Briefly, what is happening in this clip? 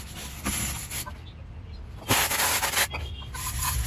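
Folded sandpaper rubbed by hand over the wheel hub's mating surface in irregular strokes with short pauses, cleaning the surface bare before the brake disc is refitted.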